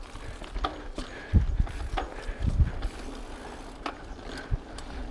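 Rockrider XC50 mountain bike rolling over a bumpy dirt singletrack: the rear hub's freewheel ratcheting while coasting, with scattered clicks and knocks from the bike rattling over bumps and a few heavy low thumps.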